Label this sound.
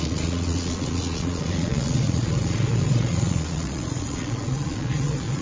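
aerosol spray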